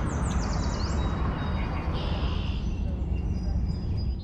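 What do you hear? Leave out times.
Outdoor nature ambience.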